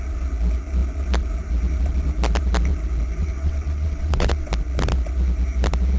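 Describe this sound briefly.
Steady low wind and road rumble picked up by a camera mounted on a racing bicycle moving at speed.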